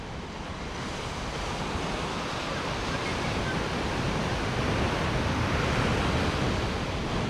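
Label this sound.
ocean surf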